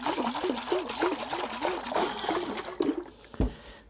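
About half a litre of dilute phosphoric acid sloshing inside a Yamaha XV1100 Virago's small under-seat fuel tank as it is shaken by hand to dissolve the rust inside. The sloshing carries a tone that wavers up and down about three times a second and dies away a little before the end.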